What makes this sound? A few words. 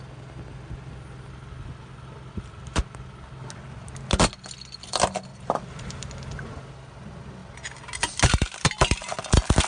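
plastic crushing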